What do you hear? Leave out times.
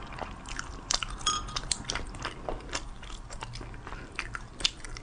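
Close-miked chewing and biting of firm sea snail meat, a dense, continuous run of crunchy, wet clicks.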